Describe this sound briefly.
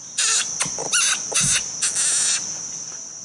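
Steady high-pitched insect chorus of crickets in summer woods.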